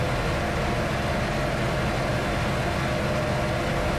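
Steady machinery hum with a low drone and an even noisy hiss over it, unchanging throughout, with no distinct tool knocks or clanks.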